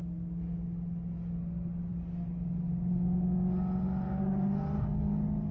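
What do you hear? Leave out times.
Car engine and exhaust droning steadily while cruising, heard from inside the cabin.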